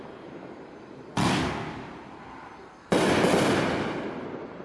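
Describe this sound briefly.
Iron Man Singularity 24-shot 500-gram fireworks cake firing.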